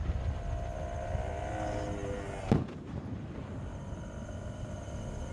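A 5-inch married comets aerial firework shell bursting with a single sharp bang about two seconds in, after its launch.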